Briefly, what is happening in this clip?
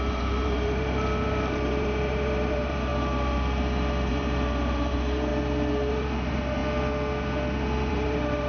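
John Deere 320 skid steer's diesel engine running steadily while it pushes and stacks snow, its pitch shifting a few times with the throttle and load.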